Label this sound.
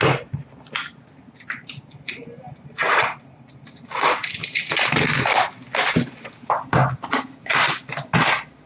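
card pack wrapper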